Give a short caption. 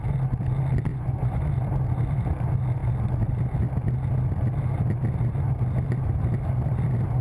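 Steady wind rush buffeting a bike-mounted camera's microphone on a fast road-bike descent: a loud, even rumble.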